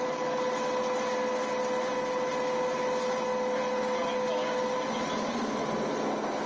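Horizontal boring mill's spindle driving a milling cutter through a metal block under flood coolant: a steady whine over the hiss of cutting and spraying coolant. The lower of two steady tones stops a little over four and a half seconds in while the cutting noise goes on.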